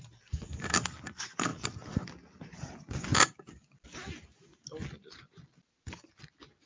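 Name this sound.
microphone handling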